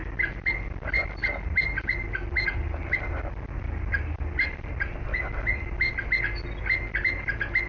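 Kitchen knife cutting cooked chicken on a wooden cutting board: an uneven run of light taps, about three a second, each with a short ringing note.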